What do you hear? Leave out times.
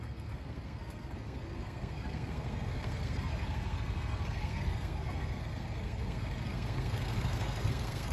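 Hino Ranger crane truck's H07D inline-six diesel engine idling steadily.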